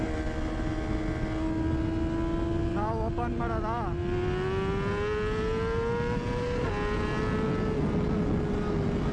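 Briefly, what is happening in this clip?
A motorcycle engine running at road speed under heavy wind rush.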